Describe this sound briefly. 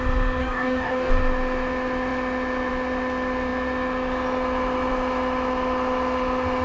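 Steady hum and whir of a small electric blower motor, holding one even pitch throughout.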